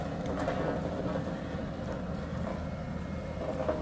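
A vehicle engine running steadily, a low rumble, with a few light knocks over it.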